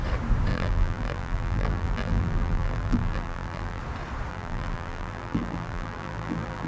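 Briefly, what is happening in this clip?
An MRE pouch of roasted corn kernels being torn open and handled.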